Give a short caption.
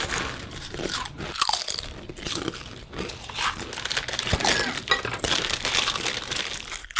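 Potato chips crunching as they are bitten and chewed, with the crinkle of a foil chip bag being handled and cut. Many short, irregular crunches throughout.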